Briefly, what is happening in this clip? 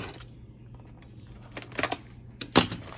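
Clear plastic packaging crinkling and rustling as it is handled and unwrapped.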